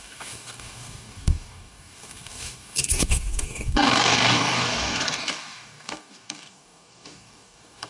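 Carpentry work on wall siding: a sharp knock about one and a half seconds in, a burst of clatter about three seconds in, then a loud mechanical whir that dies away over about a second and a half, followed by a few light knocks.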